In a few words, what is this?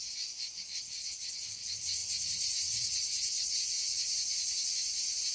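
insects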